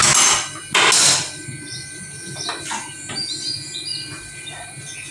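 Aluminium idli pot being shifted on the stovetop: two short, loud metallic scraping clatters about a second apart.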